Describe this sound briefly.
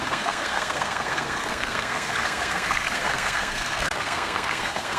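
Steady splashing and trickling of water as pieces of cut stingray are washed by hand in a large aluminium pot, with many small wet ticks.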